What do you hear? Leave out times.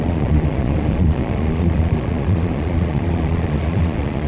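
Wind buffeting the microphone on an open beach.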